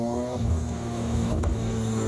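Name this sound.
car engine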